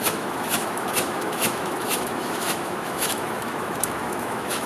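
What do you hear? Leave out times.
A squirrel cracking and eating sunflower seeds.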